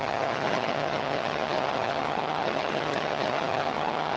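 Steady roar of storm wind and heavy sea with a continuous droning hum through it, recorded from a lifeboat in a gale.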